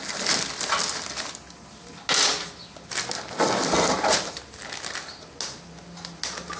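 Hands working at the oil-filter plate opening under a Triumph 650 engine, over a plastic oil drain tray: a sharp knock about two seconds in, then scraping and a few light clicks.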